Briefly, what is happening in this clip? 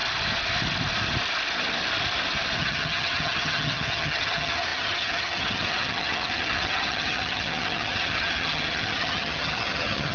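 Hot peanut oil boiling and sizzling hard around a whole turkey as it is lowered into a deep-fryer pot: a loud, dense, steady hiss, with occasional low rumbles underneath.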